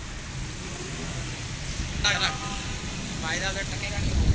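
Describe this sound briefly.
City street traffic noise, a steady low rumble.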